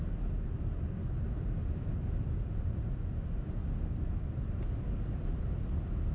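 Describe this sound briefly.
Cabin noise of a Toyota Mirai 2 hydrogen fuel-cell car at motorway speed, around 135 to 160 km/h: a steady low rumble of tyre and wind noise.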